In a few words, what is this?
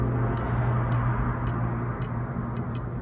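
ticking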